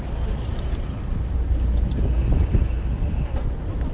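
Steady rumble of wind on the microphone and road noise while riding a bicycle at speed, with traffic around.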